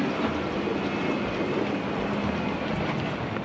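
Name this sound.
heavy vehicle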